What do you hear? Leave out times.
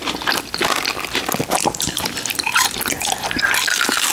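Close-miked chewing and biting of fried breaded boneless chicken wings by two people: many irregular crisp crunches and clicks that go on without a break.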